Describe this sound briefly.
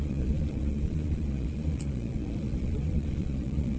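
Steady low rumble of a jet airliner's cabin noise in flight, heard from a window seat, with a faint high steady tone over it.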